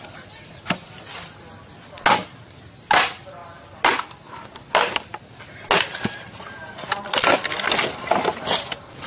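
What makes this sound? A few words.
knocking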